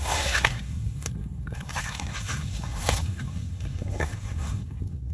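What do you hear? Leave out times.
Water sloshing and splashing in a plastic basin in several short bursts, over a steady low rumble.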